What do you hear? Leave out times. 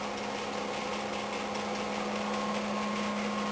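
Okuma-Matrix GP33 OD cylindrical grinder running a plunge-grind cycle: a steady hum with a hiss from the spinning 24-inch grinding wheel.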